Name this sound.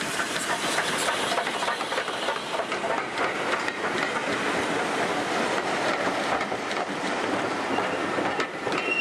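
steam locomotive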